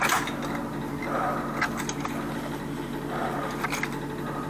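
A few sharp metal clicks and scrapes from a hand tool working inside the wall pipe stub, freeing the broken-off remnant of an angle valve, over a steady low hum.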